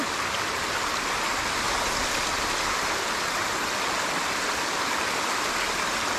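Steady rushing of running water, an even hiss.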